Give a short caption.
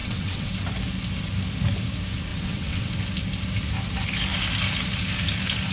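Shredded-potato patties sizzling in oil in a frying pan while they are flipped with spatulas, which scrape against the pan.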